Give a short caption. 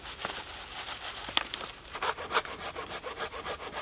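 Hand saw cutting through a log in a steady rhythm of back-and-forth strokes.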